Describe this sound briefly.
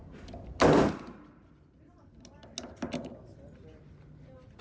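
Four loud gunshots on an indoor shooting range, each with a reverberant tail.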